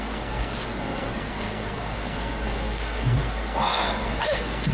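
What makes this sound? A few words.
breathing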